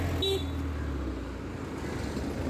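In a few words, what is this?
traffic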